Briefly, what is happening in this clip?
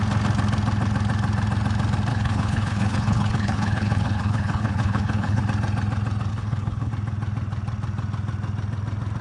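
Honda Giorno AF24's 50cc two-stroke single-cylinder engine idling steadily on the stand.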